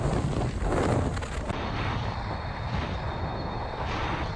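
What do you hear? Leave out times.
Wind rushing over an action camera's microphone while kitefoiling at speed, mixed with the hiss and splash of water under the board.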